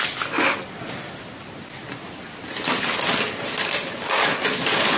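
Plastic packaging rustling and crinkling as small packaged items are handled. Quiet for about two seconds in the middle, then more rustling with a sharp click a little past four seconds in.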